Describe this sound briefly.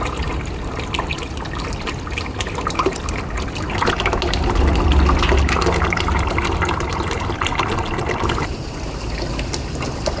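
A stream of water pouring into a container of submerged poppy seeds: steady trickling and splashing with fine crackling bubbles.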